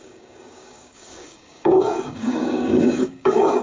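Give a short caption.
Hand strokes scraping along a wooden axe handle as it is thinned down.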